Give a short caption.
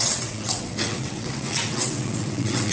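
Irregular crisp clicks and crunches as Kurkure corn snacks are scooped by hand off steel plates and eaten, with light metal scraping, over a steady low hum.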